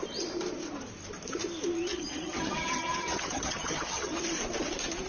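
Domestic pigeons cooing: low, warbling coos repeated one after another.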